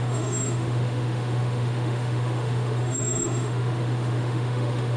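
Balls of idli batter deep-frying in hot oil: a steady sizzle and bubbling over a constant low hum. A brief high whine comes twice, with a slight rise in loudness each time.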